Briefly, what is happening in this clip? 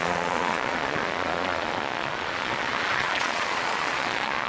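Road traffic crossing a town bridge, tyre and engine noise swelling and easing as vehicles pass, over the steady rush of river water spilling across a low weir.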